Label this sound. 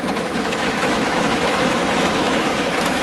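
applause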